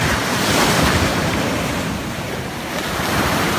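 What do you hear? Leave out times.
Small sea waves breaking and washing up a sandy beach.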